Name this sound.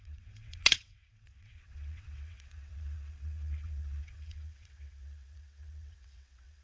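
shotgun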